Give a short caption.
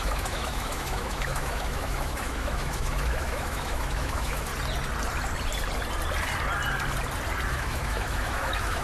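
River water running and trickling over rocks, a steady, even rush of flowing water with a low rumble underneath.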